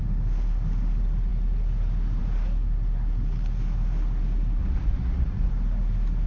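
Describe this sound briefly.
Sport-fishing boat's engine running with a steady low rumble, wind buffeting the microphone, and water churning and splashing against the hull where a hooked blue marlin thrashes alongside.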